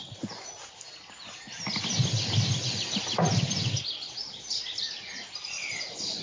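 Birds chirping in the background. Midway, a couple of seconds of handling noise end in one sharp knock as a wooden board carrying a whole side of beef ribs is set down on a table.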